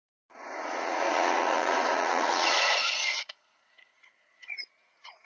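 A steady hiss lasting about three seconds that swells slightly and cuts off suddenly, followed by a few faint clicks.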